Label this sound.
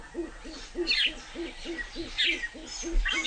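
birds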